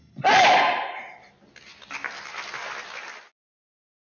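A loud shout or whoop about half a second in, dying away over a second. Then a burst of audience applause and cheering, cut off suddenly before the end.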